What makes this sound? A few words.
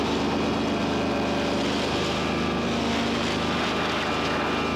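vacuum excavator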